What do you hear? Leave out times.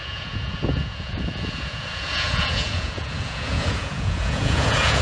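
Airbus A320-200's twin jet engines at takeoff thrust during the takeoff roll.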